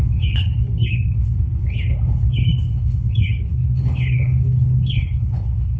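A bird calling over and over with short, falling chirps, about two a second, above a steady low hum.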